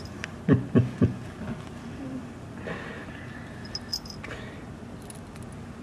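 Border terrier licking and nuzzling a kitten: three loud mouth smacks about half a second in, then light rustling on the bed, with a collar jingling briefly around three and a half seconds in and again near the end.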